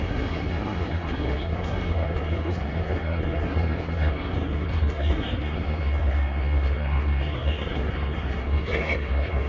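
City street ambience: a steady rumble of traffic with people's voices mixed in.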